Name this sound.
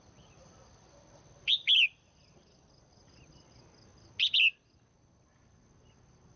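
bulbul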